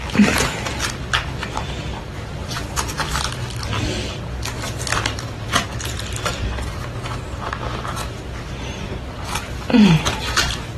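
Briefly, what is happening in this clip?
A sealed package being worked and torn open by hand.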